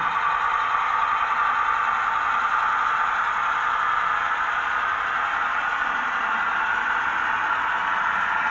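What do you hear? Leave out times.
Heljan OO gauge Hymek model diesel and its short train of freight wagons running slowly along the model track: a steady, even mechanical running noise.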